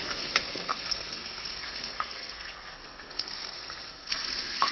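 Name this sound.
frying oil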